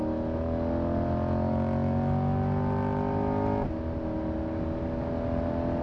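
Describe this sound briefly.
C8 Corvette V8 with a stainless cat-back exhaust (X-pipe and mufflers) accelerating hard. Its pitch climbs in each gear and drops back at each quick upshift.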